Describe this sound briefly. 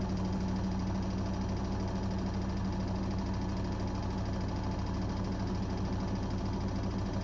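Washing machine running with a loud, steady humming drone.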